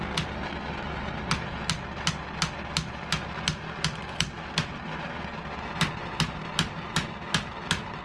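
Hand hammer peening the hot end of a dagger's steel tang over the pommel, driving the pommel down onto the wooden handle: a steady run of sharp metal strikes, nearly three a second, with a pause of about a second near the middle. A steady rumbling noise runs underneath.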